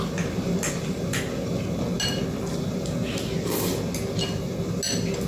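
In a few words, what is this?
cutlery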